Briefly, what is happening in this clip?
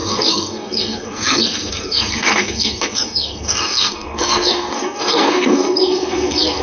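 Packing tape pulled off the roll and pressed around a cardboard box, with a few short, sharp rips.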